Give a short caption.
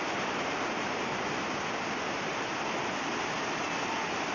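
Low surf washing in on the shore.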